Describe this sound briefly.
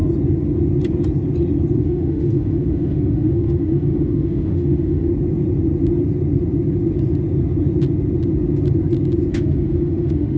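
Steady in-flight cabin noise of a Boeing 737-800, engines and airflow with a strong hum and scattered clicks.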